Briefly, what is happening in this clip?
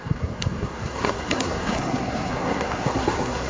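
Recumbent tricycle rolling along, with scattered clicks and rattles and a growing rush of tyre and wind noise.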